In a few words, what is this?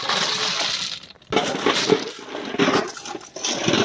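gravel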